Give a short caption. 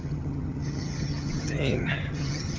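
A boat's outboard motor running steadily at low speed: a low rumble with a constant hum.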